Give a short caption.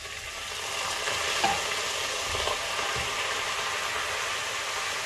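Broccoli florets tipped into a hot Mauviel copper sauté pan with oil and garlic, sizzling loudly.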